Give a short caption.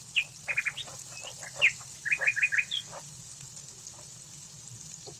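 Birds chirping in short, quick runs of high notes that come in clusters several times, over a steady low hum.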